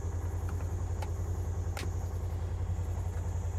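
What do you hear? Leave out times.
Vehicle engine running, heard from inside the cab as a loud, steady low hum whose note shifts a few times, with a few sharp knocks or rattles.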